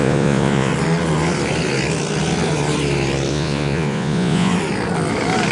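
Dirt bike engines revving loud and steady, the pitch rising and falling with the throttle as a bike comes along the dirt track.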